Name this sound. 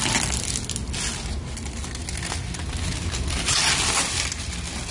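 plastic film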